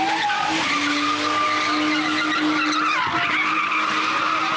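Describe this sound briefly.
BMW sedan doing donuts, engine held at high revs with its rear tyres spinning and screeching.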